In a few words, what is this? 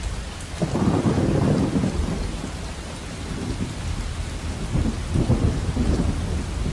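thunderstorm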